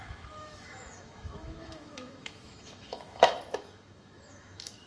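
Fingernails pinching nits off strands of hair, giving a few sharp clicks, the loudest about three and a half seconds in. Faint background voices and high bird chirps.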